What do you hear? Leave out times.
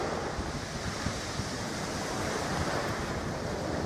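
Wind blowing on the microphone over the sound of water at the waterside, a steady rushing noise.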